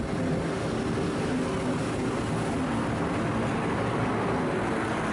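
Supercharged engine of a front-engined slingshot dragster idling loud and steady, with a fast, uneven low pulse.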